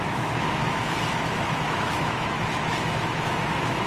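Fire apparatus diesel engines running steadily as they drive the pumps that feed the hoselines and ladder pipe, with a low hum, a thin steady tone and an even hiss of water spray.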